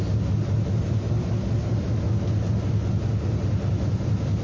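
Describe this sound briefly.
Moving train noise: a steady rumble with a strong low hum, from a freight train of tank cars and hoppers rolling by.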